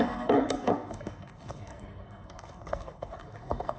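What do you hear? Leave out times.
Scissors cutting into the wrapping of a cardboard trading-card box, and hands working the box open.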